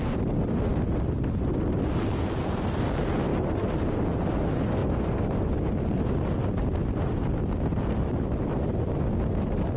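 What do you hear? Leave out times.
Freefall airflow blasting over a skydiving camera's microphone: loud, steady wind noise.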